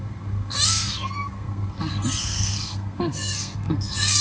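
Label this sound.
kitten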